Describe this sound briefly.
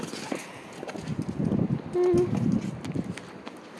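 A dog moving about on stone paving slabs: scattered light clicks and scuffs.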